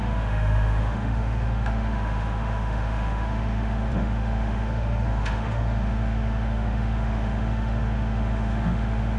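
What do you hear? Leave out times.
Doosan 60-7 mini excavator's diesel engine running steadily under hydraulic load as the arm and bucket work, with a few sharp clanks scattered through it.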